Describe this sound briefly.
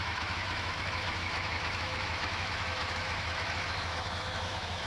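Four-cylinder motorcycle engine idling steadily with the tank off, during carburettor synchronisation.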